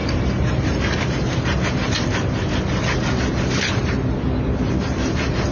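Irregular rubbing and scraping as hands work a black plastic pipe stuck over a kitten's head, over a steady low hum.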